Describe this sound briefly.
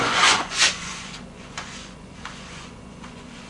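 Blue painter's tape being pulled off its roll in rasping rips.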